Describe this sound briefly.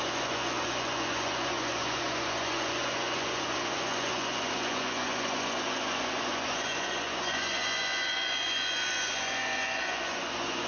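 Robotic casting-grinding cell running: a steady loud machine drone with hum.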